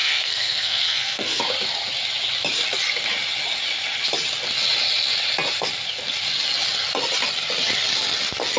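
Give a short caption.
Thin potato slices frying in a shallow metal pan, sizzling steadily.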